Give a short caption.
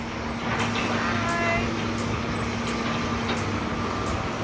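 Steady rumble of road traffic with a continuous low hum.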